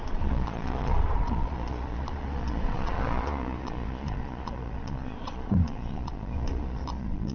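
Car turn-signal indicator ticking at an even pace inside a VW Polo's cabin, over a low steady hum. There is one dull thump about five and a half seconds in.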